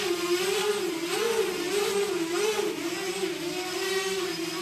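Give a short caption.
Brushless motors and propellers of a TILT PRO v2 tiltrotor FPV miniquad on a 4S battery, a steady whine that wobbles up and down in pitch as the throttle changes.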